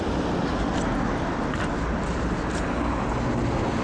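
Steady street noise with a low rumble from car traffic passing through an intersection.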